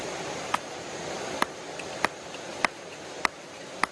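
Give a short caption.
A steady rushing background noise.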